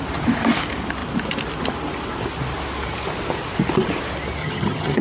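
Goats moving about: a few scattered knocks and taps over a faint steady background, the loudest about three and a half seconds in and again near the end.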